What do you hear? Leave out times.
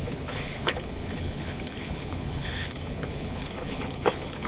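Ratchet wrench and socket turning a truck's oil filter housing cap: scattered ratchet clicks and light metal clinks.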